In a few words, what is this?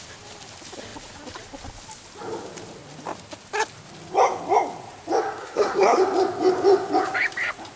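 animal calls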